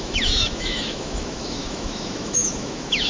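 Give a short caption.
Small birds chirping in quick runs of high, sharp notes, coming in several groups with pauses between, over a steady low rushing background noise.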